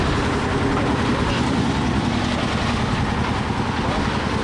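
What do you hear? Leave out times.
An engine running steadily and continuously, a loud low-pitched drone with no pauses.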